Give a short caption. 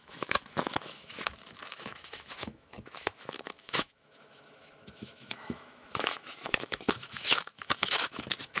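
Paper mail wrapping being torn open and crumpled by hand: rapid crackling and crinkling of paper.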